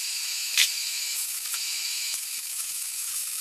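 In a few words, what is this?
arc welder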